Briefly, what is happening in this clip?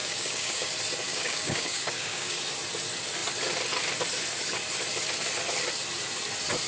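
Tap water running steadily into a bathroom sink as a paintbrush is rinsed and scrubbed under the stream, a constant hiss with a few light knocks of the brush against the basin.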